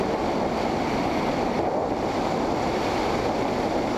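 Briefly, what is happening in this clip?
Steady wind rush on the microphone of a GoPro mounted on a moving Honda CBR600RR sport bike: an even noise with no breaks or clear engine note.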